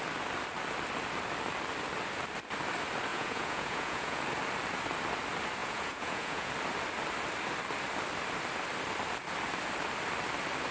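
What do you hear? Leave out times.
Heavy rain falling steadily onto flooded ground, a constant, even hiss of rain on water.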